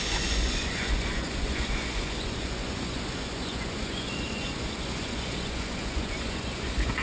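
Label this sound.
grass rustling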